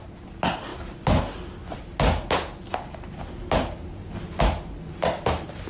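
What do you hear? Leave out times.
Small sticky gel balls (Globbles) thrown one after another against a wall, each landing with a sharp smack and sticking.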